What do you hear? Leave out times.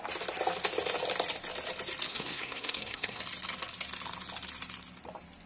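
Hot water and cooked shell macaroni poured from a pot into a stainless-steel colander.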